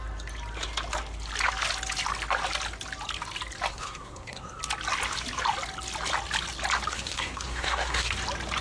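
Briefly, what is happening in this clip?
Soapy water splashing and trickling in a stainless-steel basin as hands scrub a baby monkey, with many irregular small splashes throughout.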